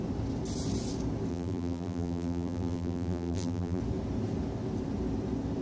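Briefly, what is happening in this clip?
Small classroom Tesla coil running with a toroid fitted, its arc to a hand-held light bulb giving short, irregular bursts of high hiss and crackle over a steady low hum.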